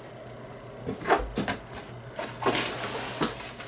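Nylon plate carrier rustling and scraping against the inside of a cardboard box as it is handled and lifted out, in a few short, uneven rustles.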